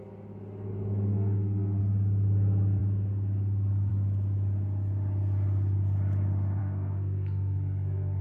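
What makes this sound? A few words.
motor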